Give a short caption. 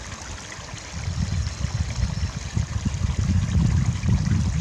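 Small forest stream trickling and running over stones.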